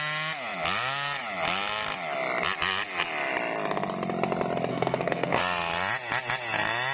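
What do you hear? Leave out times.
Chainsaw running at high revs while cutting through a felled coconut palm trunk. Its pitch sags repeatedly as the chain bites into the wood and climbs back between cuts, with a few longer stretches of steady cutting.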